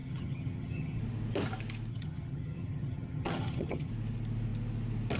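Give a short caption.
An axe chopping into a log.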